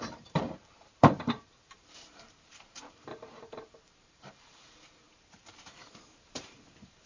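A glazed ceramic rumtopf crock being set down on a wooden pantry shelf among glass jars: a few knocks and clinks, the loudest about a second in, then lighter scattered clicks.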